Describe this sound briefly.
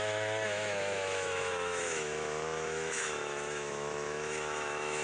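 Backpack brush cutter's small petrol engine running under load while cutting grass, its pitch dropping and climbing again several times as the throttle is eased and opened, with a few sharp ticks.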